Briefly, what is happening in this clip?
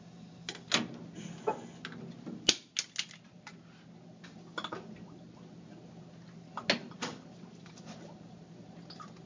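About a dozen sharp pops at irregular intervals from small acetylene–chlorine explosions as the two gases' bubbles meet and ignite in a tall water-filled glass cylinder.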